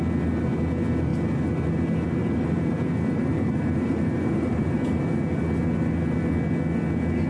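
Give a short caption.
Jet airliner cabin noise in cruise, heard inside the cabin at a window seat beside the engine: a loud, constant rumble with a few faint steady high tones above it.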